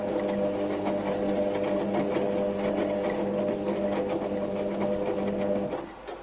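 Hotpoint First Edition HVL211 washing machine's drum motor humming as it tumbles the load, with the soft knocks of laundry dropping inside the drum. About six seconds in the motor stops and the tumbling ends, followed by a single click, as the machine begins heating the water to 90°C without tumbling.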